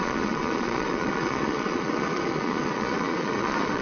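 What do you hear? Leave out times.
Portable gas camping stove burner running steadily.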